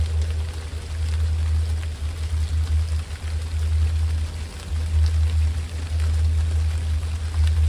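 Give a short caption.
Low, steady rumble of diesel locomotives running, GP60s with EMD 16-cylinder two-stroke engines, under falling rain with scattered drops ticking close by.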